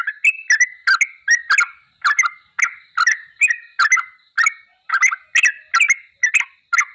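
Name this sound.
bulbul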